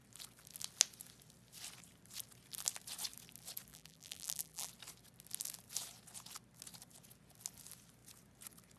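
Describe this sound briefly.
Jelly cube slime being squished, folded and stretched by hand, giving a run of quick crackling clicks and small pops.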